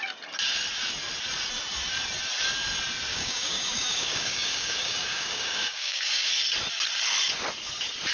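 Abrasive cut-off saw grinding through square steel tubing: a loud, harsh, high-pitched grind that starts about half a second in and eases off around five and a half seconds in.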